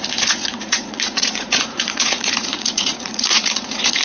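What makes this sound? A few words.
card pack wrapper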